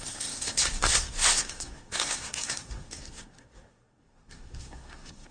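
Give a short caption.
A foil trading-card pack being torn open, its wrapper crinkling, and the cards sliding against each other as they come out. It sounds as a string of short rustles and tears.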